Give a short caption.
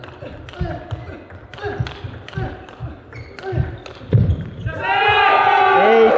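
Table tennis rally.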